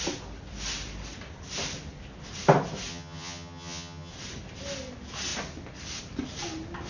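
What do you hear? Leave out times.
Chopsticks working squid pieces through a bowl of panko breadcrumbs.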